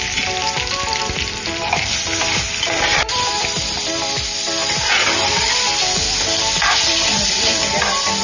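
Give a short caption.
Raw rice grains being stirred with a metal spoon in an aluminium pot with a little hot oil, sizzling and scraping as the rice starts to fry.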